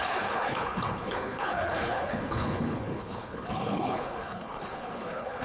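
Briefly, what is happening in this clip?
Basketball dribbled on a hardwood gym floor during live play, with players and spectators calling out indistinctly. The sounds echo through a large gymnasium.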